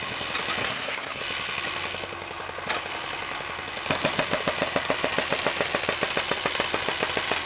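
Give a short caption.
Small engine of a hydraulic power unit running with a steady rapid beat, over the hiss of a gas torch heating a rail joint for welding.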